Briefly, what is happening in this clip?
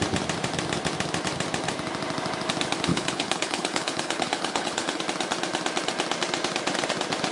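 Continuous automatic machine-gun fire: a dense, unbroken rattle of rapid shots.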